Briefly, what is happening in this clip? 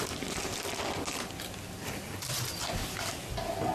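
Baking parchment (butter paper) crinkling and rustling as the turned-out cake is handled, in faint irregular bursts.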